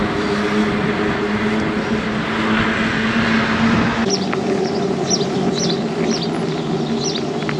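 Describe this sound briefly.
Wind noise on the microphone over the steady hum of a mountain bike's tyres rolling on asphalt.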